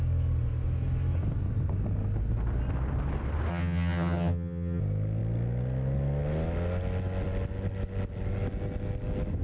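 Yamaha T-Max DX 530 cc parallel-twin maxi-scooter engine heard on board while riding. It holds a low, steady note at first, then rises steadily in pitch as the scooter accelerates over a few seconds, easing off near the end.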